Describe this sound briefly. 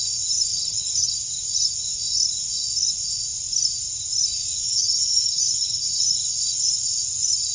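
A night chorus of crickets chirping steadily in a dense, high-pitched shimmer, over a faint low rumble.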